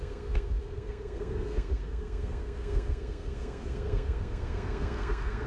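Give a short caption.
Wind buffeting the microphone of a rider on a moving bicycle: a rough, fluctuating rumble with a steady hum running underneath.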